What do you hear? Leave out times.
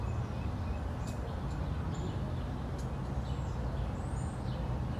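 Small birds chirping and calling, short scattered notes over a steady low background rumble.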